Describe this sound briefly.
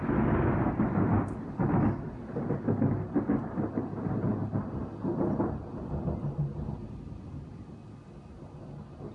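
Thunder.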